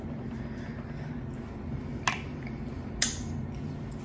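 Close-miked eating sounds: two sharp clicks about a second apart, from a plastic fork on a styrofoam takeout container or from the mouth, over a steady low hum.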